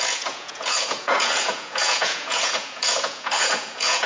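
Hand ratchet wrench clicking in short runs, about two a second, as it is swung back and forth to undo bolts under the car.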